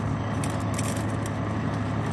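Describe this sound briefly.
Caterpillar C13 ACERT diesel engine of an MCI D4500CL coach running under way, heard from aboard the bus. Its note rises and falls several times as it pulls and eases off, with light rattles and clicks throughout.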